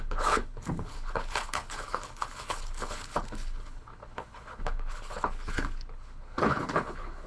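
Plastic shrink wrap being torn and crinkled off a sealed trading-card box, with the rustle and clicks of hands opening the box and handling a clear plastic card case. One sharp knock late on.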